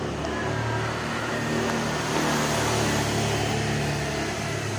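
A motor vehicle's engine running past, its low hum swelling through the middle and easing off towards the end.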